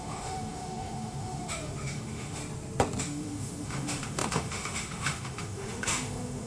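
Metal pans clattering and scraping on a gas range as food is stirred and tossed over a high flame, with frying sizzle underneath. The sharpest clanks come about three seconds in, twice around four and a half seconds, and again about six seconds in.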